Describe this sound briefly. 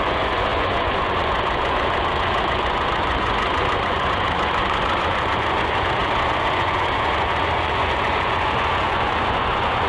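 Several vintage tractor engines, among them a Fordson Major's, running at low speed as the tractors pull away one after another: a loud, steady engine drone with no breaks.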